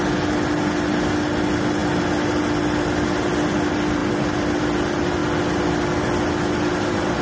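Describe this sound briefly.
CNC router cutting black plastic sheet: the spindle runs with a steady hum while the dust-collection vacuum draws air through the hose, making a loud, even noise.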